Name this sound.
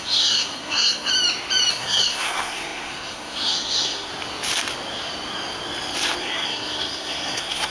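bird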